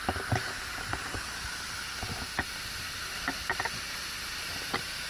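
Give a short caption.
Steady hiss of water running down a waterfall and over a stream bed, with scattered sharp knocks of footsteps on wet stones.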